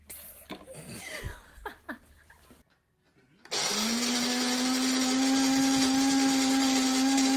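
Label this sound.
electric motor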